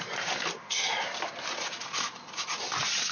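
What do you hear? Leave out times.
Fine-grit sandpaper (600 grit) rubbed by hand over a carved pine board.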